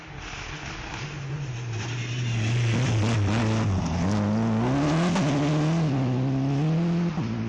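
Rally car at full speed, its engine revving hard as it comes closer and passes close by. The engine pitch rises and falls several times with gear changes and throttle lifts, and the sound cuts off suddenly at the end.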